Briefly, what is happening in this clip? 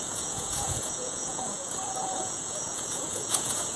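Steady high-pitched chirring of an insect chorus.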